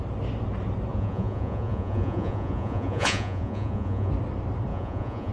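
A golf iron strikes a ball off a driving-range mat once, a sharp crack about three seconds in, over a steady low hum. A few much fainter clicks of other strikes are heard as well.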